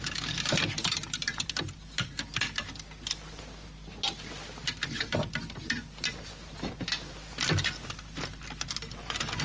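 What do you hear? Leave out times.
Wooden clothes hangers with metal hooks clacking and scraping on a wardrobe rail as they are pulled off one after another with their clothes, mixed with fabric rustling.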